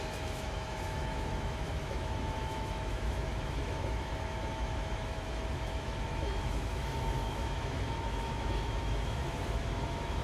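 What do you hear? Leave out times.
Semboku Rapid Railway 5000 series electric train with Hitachi GTO-VVVF control, heard from inside the car while running between stations. Under a steady low rumble of wheels on rail, whining motor tones climb slowly in pitch as the train gathers speed.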